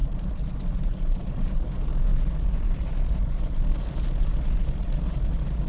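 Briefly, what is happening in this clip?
Steady low rumble inside a moving car's cabin: engine and tyres on a wet road.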